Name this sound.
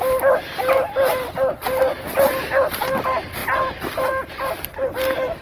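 dog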